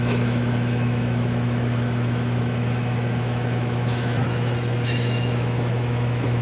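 Steady low electrical hum from running equipment, with a few brief clicks and a short rustle about four to five seconds in.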